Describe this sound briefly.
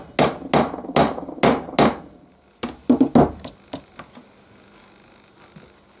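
Hammer blows on a metal punch held upright on leather.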